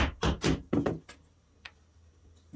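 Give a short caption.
Cordless drill boring holes in a plywood plate, running in long bursts with its motor speed rising and falling, after two short runs of rapid clicks.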